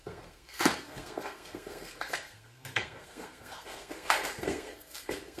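Cardboard box being unpacked by hand: a sharp clatter about half a second in as a utility knife is put down on the hard floor, then the box flaps pulled open and knocked, with rustling of cardboard and plastic wrapping and several more knocks.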